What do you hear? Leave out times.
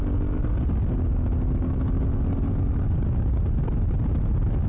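Honda Africa Twin DCT's parallel-twin engine accelerating.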